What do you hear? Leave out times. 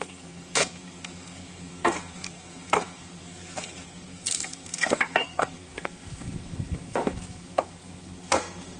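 Hatchet splitting kindling.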